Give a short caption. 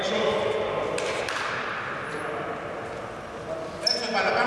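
Basketball court sounds in a large gym.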